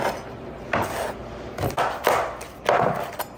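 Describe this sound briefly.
Knife chopping on a cutting board.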